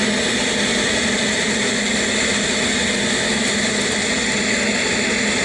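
TIG welding arc on 316 stainless steel tube, a steady hiss and hum as short pieces of filler wire are melted down inside a drilled hole.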